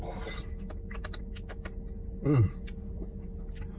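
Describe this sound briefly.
A man sipping from a small glass shot bottle.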